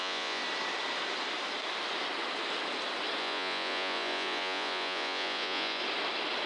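An EF210 electric locomotive with a container freight train rolling slowly toward the listener over the pointwork. It is a steady rushing rumble that grows slightly louder, with a faint thin high tone above it.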